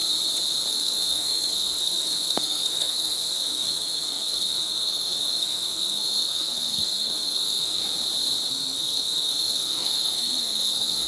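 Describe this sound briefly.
Rainforest insect chorus: a steady, unbroken high-pitched shrilling drone.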